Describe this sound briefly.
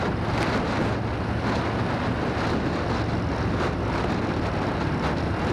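Motorcycle riding at steady road speed: the engine hums low and steady under heavy wind noise buffeting the microphone.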